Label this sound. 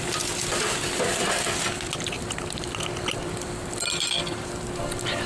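bottle cap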